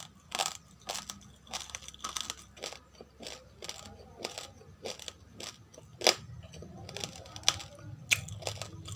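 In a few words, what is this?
chewing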